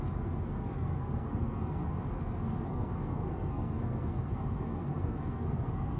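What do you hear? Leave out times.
Steady low rumble of a car driving along: engine and tyre noise on the road.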